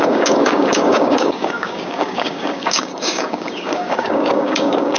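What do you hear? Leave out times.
Close-up chewing of a mouthful of rice eaten by hand, with many short wet mouth clicks and smacks. Fingers now and then scrape and gather rice on a metal plate.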